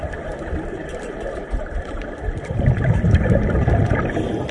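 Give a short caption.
Underwater sound of a scuba diver breathing.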